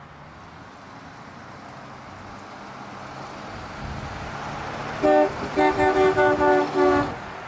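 1948 Chrysler Town and Country convertible driving past, its inline-eight engine running and growing louder as it approaches, then fading as it goes by. A little past halfway its horn sounds once and then gives a quick run of short toots.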